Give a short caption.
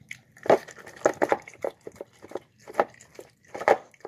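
Dog eating and licking the last of its food from a bowl: quick, wet chewing and licking clicks in two long bouts.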